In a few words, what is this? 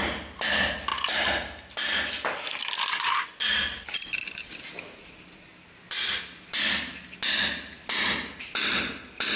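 hammer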